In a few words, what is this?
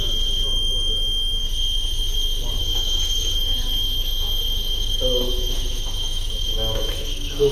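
Geiger counter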